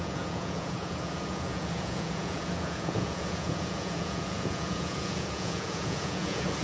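Boat engine running steadily: a constant low drone under a hiss of wind and water, heard on deck while the boat is underway.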